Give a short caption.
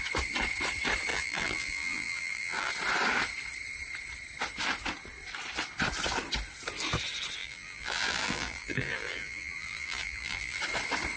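Bare hands and feet scraping and gripping a tree trunk's bark as someone climbs it: a run of short scuffs and rustles.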